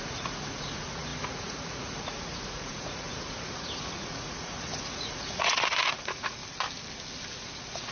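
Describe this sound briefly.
Puppy playing with toys on gravel over a steady outdoor hiss: scattered small knocks and scuffs.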